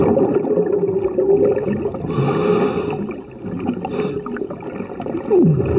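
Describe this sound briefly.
Scuba diver breathing through a regulator underwater.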